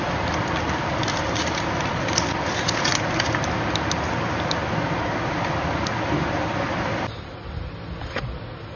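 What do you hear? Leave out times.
Steady air-conditioning noise with light crinkling and clicks as a plastic lunch box is opened and food in clear plastic wrap is handled.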